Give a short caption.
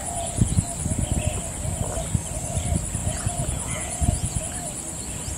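Several birds calling with many short repeated notes over a steady high-pitched insect drone, with scattered low thumps.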